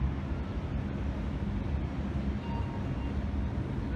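Steady low outdoor background rumble, the general ambience of a large open courtyard, with no distinct events.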